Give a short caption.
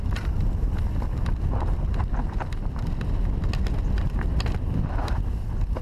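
Wind buffeting an action camera's microphone over the rumble of mountain bike tyres on a dirt singletrack, with frequent short clicks and rattles from the bike over the rough trail.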